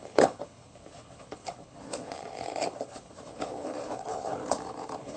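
Toy packaging being worked open by hand: a few sharp clicks, the strongest about half a second in, then steady scraping and rustling from about two and a half seconds on.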